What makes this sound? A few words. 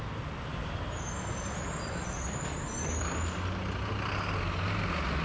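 traffic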